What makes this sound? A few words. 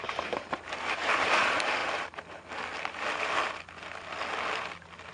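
toy train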